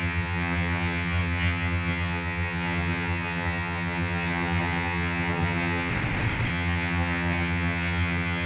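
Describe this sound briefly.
Steady rush of wind over the microphone of a helmet camera on a tandem bicycle descending fast, with a low rumble underneath.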